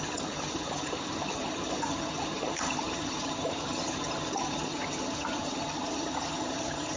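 Reef aquarium water circulation: water trickling and dripping over a steady pump hum, with a few sharper drip-like ticks, the loudest about three seconds in.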